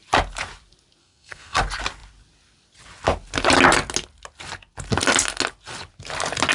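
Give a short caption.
Slime being squished, stretched and pressed by hand, giving irregular bursts of crackling, popping clicks with short quiet gaps between them.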